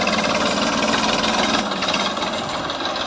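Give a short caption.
Massey Ferguson 1035 tractor's three-cylinder diesel engine running steadily as the tractor drives across sandy ground with a sprayer tank rig on the back.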